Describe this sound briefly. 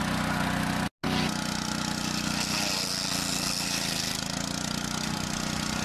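Engine of tree-trimming machinery running steadily at a constant pitch.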